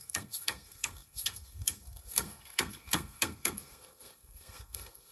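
Blue-and-yellow plastic drip-irrigation fitting being twisted together by hand, giving a run of quick plastic clicks, about three to four a second, that stop about four and a half seconds in.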